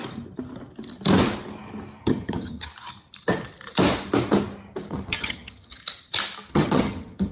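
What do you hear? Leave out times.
Scissors snipping the excess off wooden candle wicks, mixed with glass candle jars knocking on a stainless steel table.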